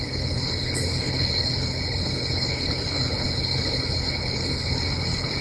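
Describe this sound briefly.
Crickets chirping in a steady, unbroken chorus over a low, constant hum.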